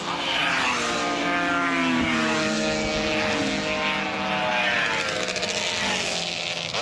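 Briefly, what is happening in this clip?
Racing motorcycles passing at speed one after another, each engine's pitch falling as it goes by.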